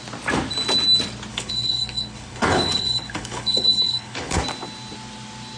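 Kenmore Elite refrigerator's door alarm beeping: short high-pitched beeps about once a second that will not stop, because the door alarm is faulty. Two sharp knocks sound in between, the first one the loudest sound.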